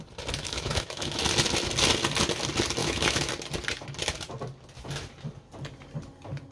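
Crinkling plastic packaging and small plastic jars of embossing powder being handled, with many quick clicks and rustles, busiest in the first half and fainter from about halfway on.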